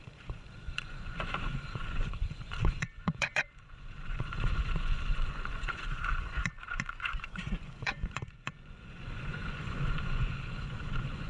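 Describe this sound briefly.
2020 Polygon Siskiu D7 mountain bike descending a rocky downhill trail: tyres rolling over dirt and rock.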